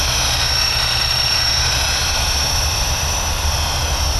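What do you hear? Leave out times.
Align T-Rex 550E electric radio-controlled helicopter in flight, giving a steady high-pitched whine from its motor and rotor, over a low rumble of wind on the microphone.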